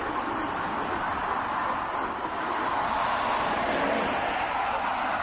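Steady jet noise of a Boeing 747-400's four turbofan engines on final approach to land, swelling slightly a few seconds in.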